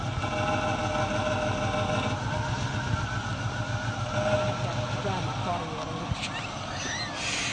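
Cadillac Eldorado's V8 engine running as the car pulls away and drives off, with a brief hiss near the end.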